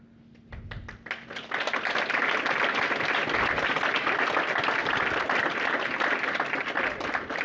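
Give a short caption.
Audience applauding.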